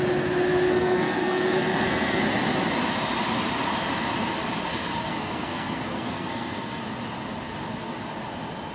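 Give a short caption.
McDonnell Douglas MD-11F freighter's jet engines running as the trijet taxis past: a steady whine over a rushing noise.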